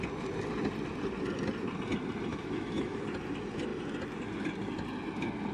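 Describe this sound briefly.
Landini 4-070 tractor's diesel engine running as it pulls a Pöttinger manure spreader at work, slowly fading as the tractor drives away, with a constant light clattering and ticking from the spreader.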